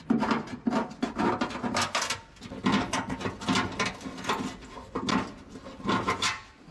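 Irregular metallic clicks and knocks as a tack-welded flat-steel bracket is worked off its bolt on the inner fender.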